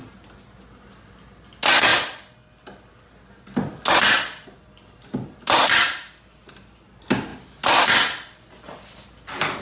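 Pneumatic nail gun firing four times, about two seconds apart, each a sharp shot with a short decay, driving nails into the pine side of a wooden hive box; quieter clicks come between the shots.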